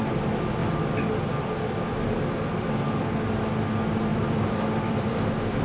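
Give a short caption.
KONE hydraulic elevator travelling upward: a steady hum with a few held tones over even noise.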